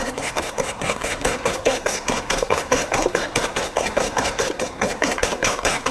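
Wire whisk beating eggs and sugar by hand in a ceramic mixing bowl: rapid, even strokes, several a second, the wires clicking against the side of the bowl.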